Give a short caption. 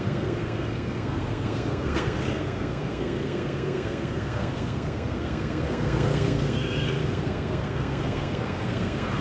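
Steady road traffic noise of passing vehicles.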